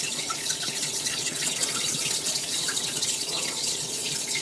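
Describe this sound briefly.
Steady trickling and dripping of aquarium water, with a faint steady hum underneath.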